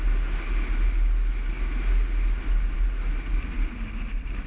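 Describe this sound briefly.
Toyota Land Cruiser driving over desert sand dunes.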